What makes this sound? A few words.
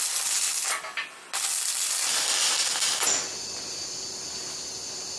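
welder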